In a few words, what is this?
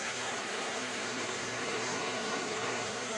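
tractor engine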